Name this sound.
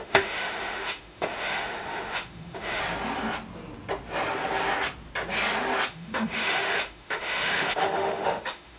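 hand rubbing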